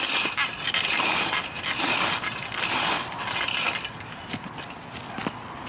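Planet Junior wheel hoe with three cultivator teeth being moved over dry garden soil and plant debris, together with footsteps. Crunching and scraping come about once a second and grow quieter after about four seconds.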